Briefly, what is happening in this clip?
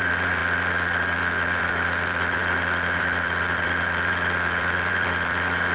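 Vehicle engine running steadily, with a steady high whine over its low hum.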